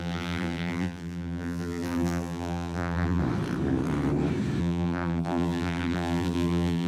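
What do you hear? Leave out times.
Motocross dirt bike engines revving hard on a dirt track, the pitch climbing and dropping again and again as the riders shift and get on and off the throttle through corners and jumps.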